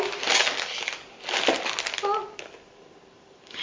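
Plastic wax-melt packaging crinkling and rustling as it is rummaged through by hand, in two short bursts over the first two and a half seconds.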